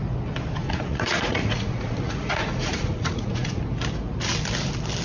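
A small white cardboard box being opened by hand: scattered scrapes and clicks of card rubbing on card, the loudest a little over a second in.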